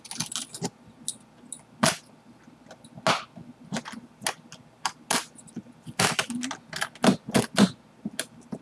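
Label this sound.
train case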